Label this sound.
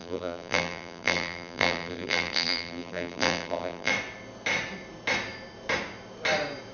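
hammer on anvil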